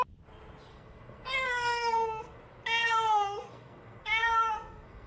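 Cat meowing: a short rising meow at the very start, then three separate meows about a second and a half apart, each a little shorter than the one before.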